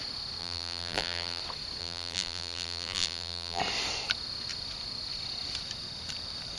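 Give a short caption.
Crickets chirring in a steady, continuous high-pitched band.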